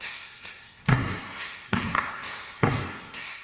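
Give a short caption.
A basketball bouncing on a concrete court.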